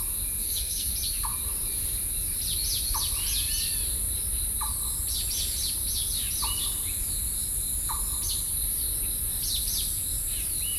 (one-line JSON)
{"title": "Beitou, Taipei - Morning in the park", "date": "2012-06-22 06:37:00", "description": "Morning in the park, Sony PCM D50 + Soundman OKM II", "latitude": "25.14", "longitude": "121.48", "altitude": "32", "timezone": "Asia/Taipei"}